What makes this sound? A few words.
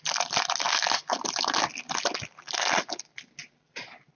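card wrapper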